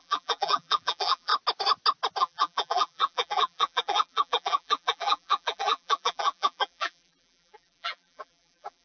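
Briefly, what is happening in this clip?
Partridge (Alectoris, 'keklik') calling.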